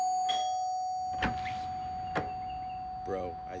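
A bell-like chime struck twice about half a second apart, the second note slightly lower, ringing on and slowly fading. Two sharp clicks come during the ring.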